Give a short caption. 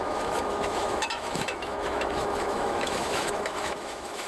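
Gear being rummaged through in a backpack: steady rustling of fabric and packed items with scattered clicks and knocks.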